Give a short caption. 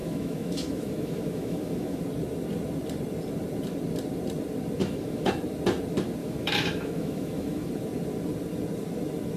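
Coal forge's air blower running with a steady, even drone.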